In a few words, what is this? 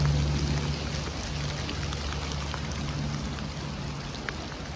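rain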